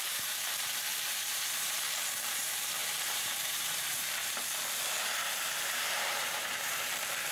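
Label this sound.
frying vegetables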